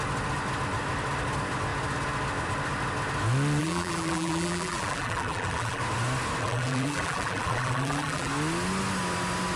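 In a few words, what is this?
snowmobile engine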